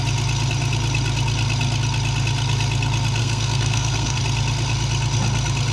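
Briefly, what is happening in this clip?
Heavy diesel engine running at a steady speed with a constant drone, from the machinery of a suction dredge and excavator at work.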